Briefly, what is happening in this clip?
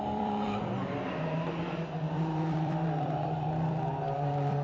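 Small hatchback rally car's engine revving hard, rising and falling again and again as it is driven between cones, with tyres squealing.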